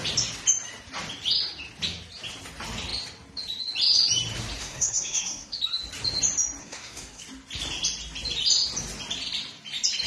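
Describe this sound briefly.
A room of caged European goldfinches and canaries chirping and twittering continuously, many birds calling over one another.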